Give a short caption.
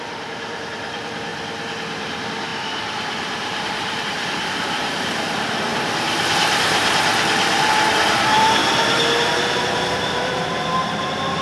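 A giant BelAZ mining dump truck driving past.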